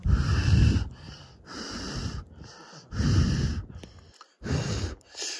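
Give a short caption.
A person blowing hard on campfire embers to fan them into flame.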